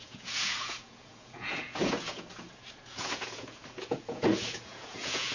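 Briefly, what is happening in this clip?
A refrigerator door opened and shut as a container is put away: a few light knocks amid soft rustling and handling noises.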